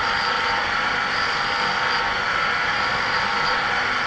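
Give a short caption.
Polishing lathe running with a steel golf iron head pressed against its spinning abrasive wheel: a steady grinding hiss with a constant whine, as the first 'cutting out' stage takes the marks out of the metal.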